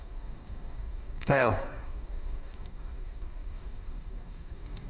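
A handful of faint, sharp clicks from the computer input device driving a drawing program as pen tools are picked, some coming in close pairs, over a low steady hum.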